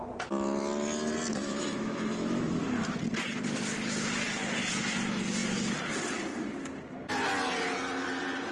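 Racing motorcycle engines at high revs, the sound changing abruptly from one bike to another: a rising rev about half a second in, a steady engine drone through the middle, and a fresh engine sound starting suddenly near the end.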